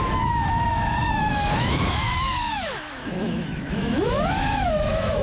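FPV quadcopter's brushless motors whining, the pitch swooping with the throttle: steady at first, then diving sharply about two and a half seconds in as the level dips, and climbing and falling again. A steady low rushing noise lies underneath.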